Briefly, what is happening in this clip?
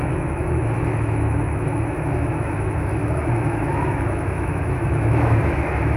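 Steady low hum and rumble of background noise.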